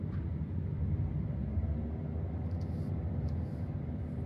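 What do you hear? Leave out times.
A car driving on the road: a steady low rumble of engine and tyre noise, with a few light knocks.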